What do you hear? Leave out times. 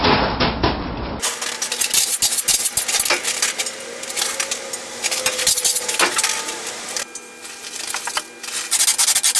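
Gravel and stones crunching and scraping in irregular bursts with short pauses, as someone moves about and works on a gravel bed. A faint steady hum runs underneath.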